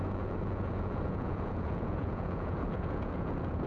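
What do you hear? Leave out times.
Motor scooter engine running steadily under way, with wind and road noise on the microphone.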